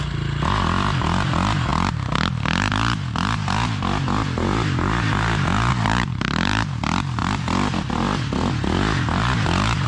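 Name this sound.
quad engine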